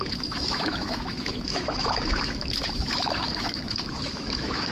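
Kayak paddles dipping and splashing in calm water, with scattered small splashes and drips, over a steady high-pitched whine.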